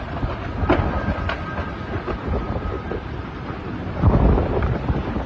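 Hurricane-force wind and driving rain, a heavy rumbling roar buffeting the microphone, with a few sharp knocks. A faint high whistle starts about half a second in and runs for about two seconds. A loud low gust hits about three and a half seconds in.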